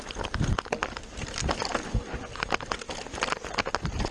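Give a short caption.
Enduro mountain bike ridden fast down a rough dirt trail: tyres crunching over dirt and roots and the bike rattling over bumps as many quick, irregular knocks, over a steady low rumble.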